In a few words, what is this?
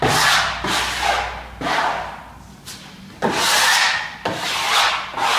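wallpaper spatula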